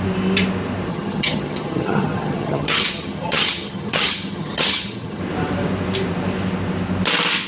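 WE M4 CQB RAS gas-blowback airsoft rifle with an open-bolt system firing: a few light clicks, then four single shots a little over half a second apart, each a sharp crack with the bolt slamming back. Near the end come three short, louder bursts of rapid fire.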